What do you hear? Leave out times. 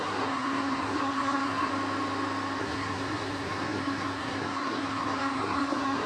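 Prestige induction cooktop running with a steel bowl of water on it.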